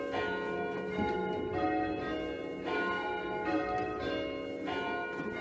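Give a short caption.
A ring of four church bells, cast by John Taylor & Co. of Loughborough in 1878 and tuned F, E-flat, C and F with a tenor of about 15 cwt, rung in rounds. The bells strike one after another in a steady, even, repeating sequence, each note ringing on under the next.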